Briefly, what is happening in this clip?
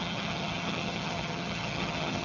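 Vermeer HG4000TX horizontal grinder running steadily under load while regrinding material. Its diesel engine and grinding mill make an unbroken low hum under a dense, even roar.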